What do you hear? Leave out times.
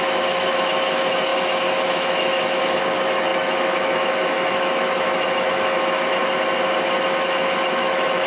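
Metal lathe taking a roughing cut on an S355 structural steel bar, spindle at 630 rpm, removing a little over 2 mm of diameter. It runs steadily, a few held whining tones over an even cutting hiss as the tool peels chips off the bar.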